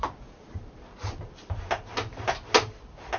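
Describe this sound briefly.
About a dozen sharp clicks and light knocks at uneven spacing.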